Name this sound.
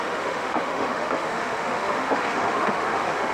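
train carriages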